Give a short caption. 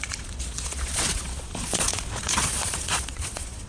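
Footsteps pushing through woodland undergrowth.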